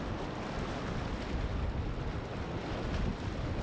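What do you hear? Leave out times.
Class 4 whitewater rapid rushing loudly and steadily around a kayak, heard from right on the water.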